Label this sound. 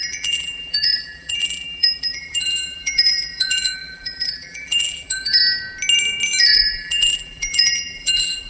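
wind chimes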